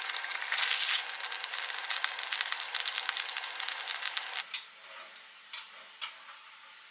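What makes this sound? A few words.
frying food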